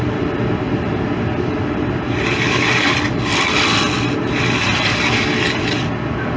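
A hand concrete-finishing tool scraping along the edge of a freshly poured concrete slab. There are several rasping strokes with short breaks, starting about two and a half seconds in and stopping about six seconds in.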